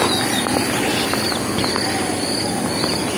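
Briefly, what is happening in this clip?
Outdoor rural ambience of birds and insects, with a high chirp repeated over and over, and a few short sharp clicks.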